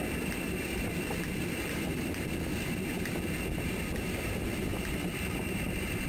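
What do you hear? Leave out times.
Metre-gauge museum steam train running uphill, heard from the open platform just behind the locomotive: a loud, steady rumble of the locomotive and wheels on the track, with a steady high-pitched tone over it.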